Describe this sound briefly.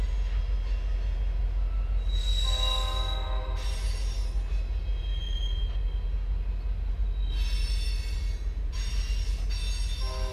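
Freight cars of an ore train rolling past with a steady low rumble, broken several times by short, high-pitched squeals from the wheels.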